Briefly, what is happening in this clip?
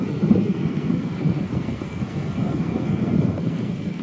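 Wind buffeting the phone's microphone in uneven gusts over the steady rush of river water running across a shallow rapid.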